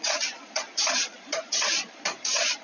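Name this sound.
mandoline slicer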